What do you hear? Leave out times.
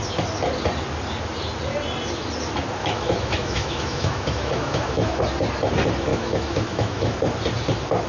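Wooden pestle pounding chili pepper, garlic and herbs in a mortar.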